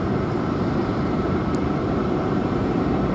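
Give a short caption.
Train running steadily: an even low rumble with a faint high hum, with no rise or fall.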